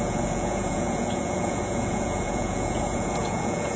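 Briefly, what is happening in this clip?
Steady mechanical hum of a soft-serve ice cream machine running as Thai tea soft serve is dispensed into a cone.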